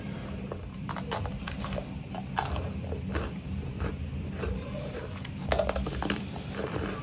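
Cornstarch chunks being bitten and chewed: irregular crunching crackles and squeaks, over a steady low hum.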